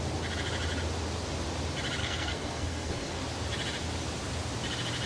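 A small bird singing a short, dry, high trill four times, about a second and a half apart, over a steady low rumble.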